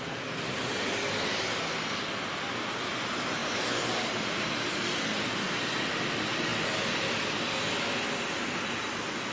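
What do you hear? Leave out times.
Steady city road traffic of cars and scooters driving past on a wide multi-lane avenue: a continuous rumble of engines and tyres.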